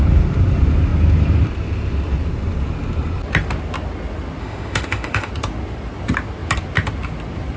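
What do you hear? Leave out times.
Typing on a 60% mechanical keyboard with brown switches (an Anne Pro 2).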